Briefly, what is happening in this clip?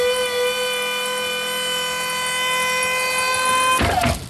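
Hydraulic pump of a horse truck's powered loading ramp whining steadily as the ramp lowers. The pitch wavers as it comes up to speed.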